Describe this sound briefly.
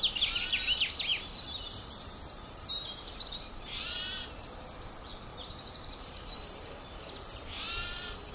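A dense chorus of songbirds chirping and trilling without a break.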